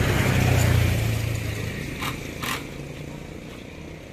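A vehicle engine's low rumble, loudest about half a second in and then fading away, with two short scrapes or knocks a little under two and a half seconds in.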